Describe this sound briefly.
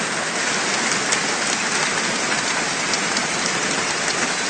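Heavy hailstorm: a dense, steady patter of hail and rain coming down, scattered with sharp ticks of individual hailstones striking.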